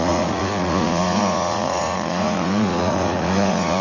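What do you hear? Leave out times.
The engine and propeller of a large-scale Slick aerobatic RC plane, running continuously in a hover.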